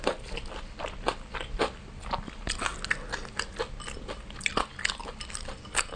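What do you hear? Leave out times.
Close-miked biting and chewing of crisp deep-fried lotus root patties: a dense run of crunches.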